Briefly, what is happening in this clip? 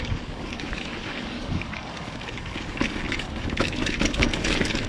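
Mountain bike riding on a dirt trail, heard from on the bike: steady tyre rumble and wind noise with frequent rattles and knocks as the bike goes over bumps.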